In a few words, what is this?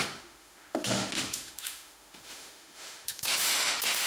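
staple gun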